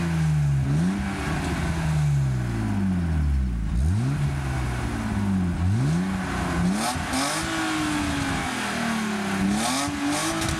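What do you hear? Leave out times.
BMW E36 325i's 2.5-litre straight-six revved repeatedly while standing still, the engine note climbing and falling with each blip, a few times held high before dropping back. It breathes through the stock exhaust with catalytic converters and an aftermarket replacement rear muffler.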